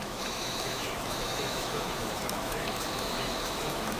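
A person taking a long drag on an e-cigarette: a steady, airy hiss of air drawn through the device.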